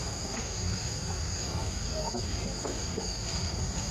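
Steady high-pitched insect drone at two pitches, with scattered faint ticks and short chirps over it.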